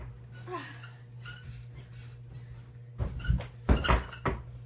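Someone flipping onto a bed: a cluster of thuds on the mattress with bedsprings creaking and bedding rustling, about three to four and a half seconds in, over a steady low hum.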